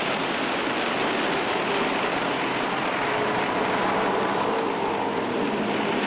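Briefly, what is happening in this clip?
MAN bus running, with engine and road noise.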